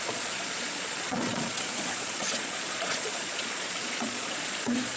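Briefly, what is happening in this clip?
Steady rushing of a rocky forest stream with a small cascade.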